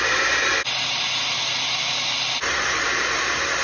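Electric heat gun running, a steady rushing hiss of blown hot air aimed at a battery's bimetallic high-temperature thermal switch to make it trip. The sound changes abruptly twice, about one and two and a half seconds in.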